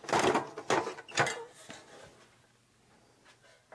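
Metal top cover of a Zenith VCR being slid and lifted off the chassis: three short clattering knocks within the first second and a half, then quiet.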